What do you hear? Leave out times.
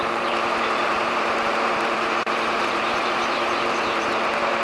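A crane truck's engine runs at a steady pitch while the crane handles a piano on its hook.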